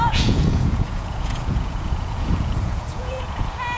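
Wind rumbling on the microphone, with the soft hoofbeats of a pony trotting on a sand arena. Short warbling chirps sound at the start and again near the end.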